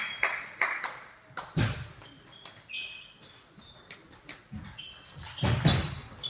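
Racket-sport play in a hall: a few quick sharp ball taps in the first second, then high squeaks of shoes on the floor and a couple of dull thuds of footwork and ball.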